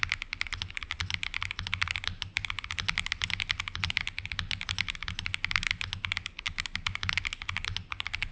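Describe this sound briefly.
Continuous fast typing on a mechanical keyboard with stock, unlubed Akko V3 Creamy Purple Pro short-travel tactile switches: a steady stream of short key clicks.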